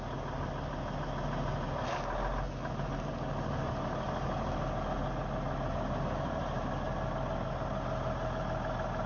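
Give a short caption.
The 1998 Kenworth T800's Cummins N14 inline-six diesel runs steadily as the semi tractor drives slowly, with a held mid-pitched whine over the engine note.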